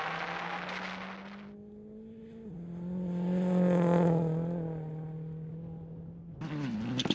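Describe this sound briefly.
Ford Focus WRC rally car's turbocharged four-cylinder engine working hard on loose gravel, its revs climbing and dropping again and again as it accelerates and shifts through a slide.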